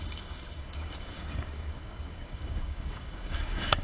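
Wind rumbling on the microphone and water lapping against a small boat's hull on choppy water, with one sharp knock near the end.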